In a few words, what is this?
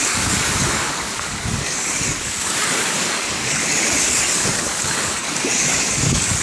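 waves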